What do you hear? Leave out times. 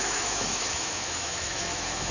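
Ford Fusion sedan idling, a faint steady hum under a constant hiss, with a few light knocks.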